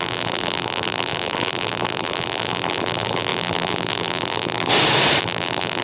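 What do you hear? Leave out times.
Boeing 737-800's CFM56-7B turbofan engines running steadily at idle: a constant jet rush with a faint high whine.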